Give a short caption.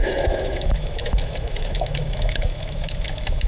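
Water heard underwater.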